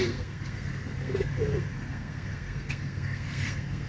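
Domestic pigeons cooing: a few short, low coos near the start and again about one and a half seconds in, over a steady low hum.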